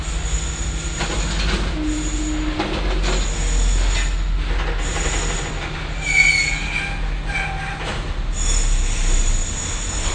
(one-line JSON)
{"title": "refrath, in der taufe, mietshausrenovierung und tiefgaragentor", "description": "arbeiten an mietshausfassade, rufe der arbeiter, fahrten des aussenaufzug, das öffnen des tiefgaragengitters, herausfahren eines pkw, schliessen des tores, hämmern und bohren\nsoundmap nrw - social ambiences - sound in public spaces - in & outdoor nearfield recordings", "latitude": "50.96", "longitude": "7.11", "altitude": "80", "timezone": "GMT+1"}